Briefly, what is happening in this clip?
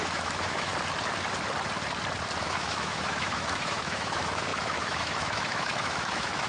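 Dense, continuous splashing and crackling of a huge mass of hybrid magur catfish thrashing packed together at the pond surface, sounding like heavy rain on water.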